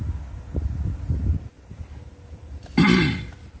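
A man clears his throat once, sharply, about three seconds in, the pitch falling. Low rumbling thumps come in the first second and a half before it.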